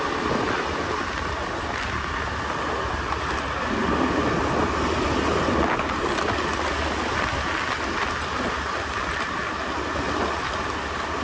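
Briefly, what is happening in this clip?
Motorcycle running along a road, its engine rumble mixed with wind buffeting the microphone, swelling louder a couple of times.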